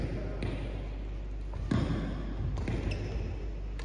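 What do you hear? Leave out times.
Badminton doubles rally.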